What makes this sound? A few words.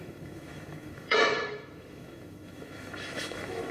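ceramic bowl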